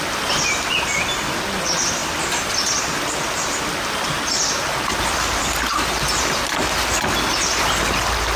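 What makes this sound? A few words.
footsteps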